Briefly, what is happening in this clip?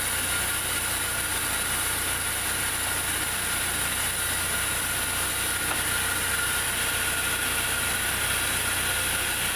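Large sawmill band saw running steadily: a high whine over a low hum.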